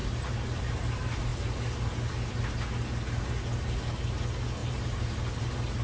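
A steady low rumbling hum with an even hiss over it and a few faint ticks.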